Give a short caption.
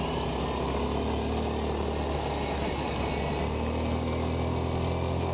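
Quad bike (ATV) engine running at a steady pitch while riding along a gravelly dirt track, mixed with a continuous rushing noise of the ride.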